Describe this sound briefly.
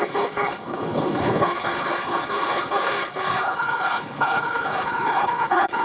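A tour bus's telolet horn, a set of electrically switched air horns, playing a tune in quick jumping notes, with several tones sounding at once.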